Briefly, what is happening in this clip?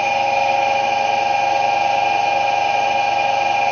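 Induction motor running in resonance on a parallel capacitor and spinning a generator under load: a steady machine whine with a hum beneath, holding even pitch and level.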